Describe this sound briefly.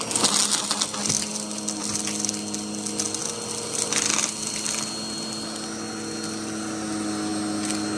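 Vacuum cleaner running with a steady motor whine while its brushroll crunches and crackles through dirt and debris on the floor.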